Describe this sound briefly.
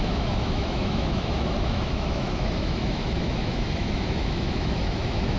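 Floodwater pouring from a large dam's open spillway gates: a loud, steady rush of water.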